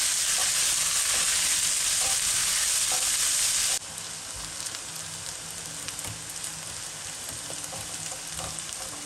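Diced eggplant, bell pepper, tomato and onion sizzling in hot oil in a nonstick wok, stirred with a silicone spatula. The sizzle drops suddenly to a much quieter level a little under halfway through.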